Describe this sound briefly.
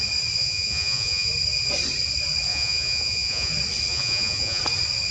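Chorus of insects, cicadas or crickets, making a steady, unbroken high-pitched drone, with a low rumble underneath.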